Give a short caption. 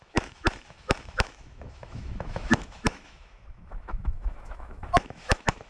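Handgun shots fired during a practical-shooting stage run.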